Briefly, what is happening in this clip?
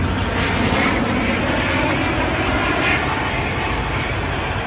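Roadside traffic noise.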